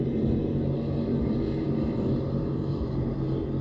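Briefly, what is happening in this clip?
Racing powerboat engine running flat out across the water, a steady drone that slowly fades as the boat draws away.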